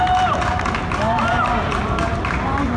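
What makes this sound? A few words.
voices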